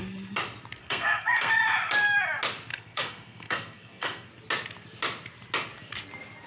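A rooster crows once, about a second in, over steady footsteps on a concrete road at about two steps a second.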